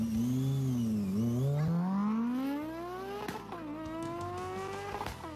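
An engine accelerating hard. At first its revs waver up and down, then the pitch climbs steadily and drops back twice, about three and five seconds in, like gear changes.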